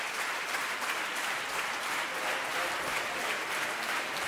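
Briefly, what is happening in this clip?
Concert-hall audience applauding.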